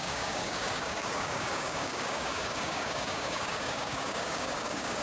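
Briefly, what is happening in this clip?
Steady rush of flowing water from a stream or cascade.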